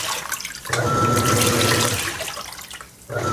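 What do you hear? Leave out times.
Panasonic NA-F180P7T top-load washing machine in its wash stage.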